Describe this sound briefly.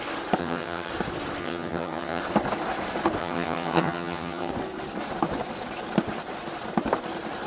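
Alpine slide sled running fast down a concrete track: a steady rumbling scrape with many small clacks and rattles as it runs over the track's joints and rough patches.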